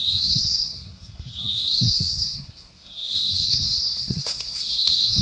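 Insects calling: a buzzy chirr that rises in pitch, repeated about every second and a half, the last one drawn out longer. Soft low thuds and rustling in dry leaves sound underneath.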